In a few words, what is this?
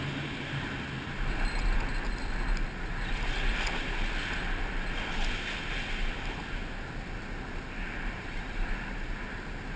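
wind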